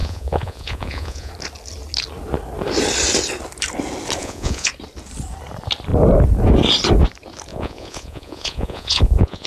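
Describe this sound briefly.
Chewing and wet mouth sounds of mutton curry and rice being eaten by hand, with fingers mixing rice and gravy on a steel plate, in irregular bursts.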